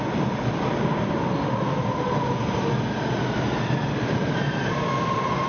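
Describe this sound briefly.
MBTA Red Line subway train entering the station on a sharp curve.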